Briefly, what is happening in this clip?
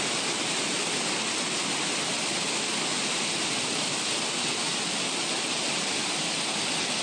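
Waterfall pouring over rocks close by: a loud, steady rush of white water.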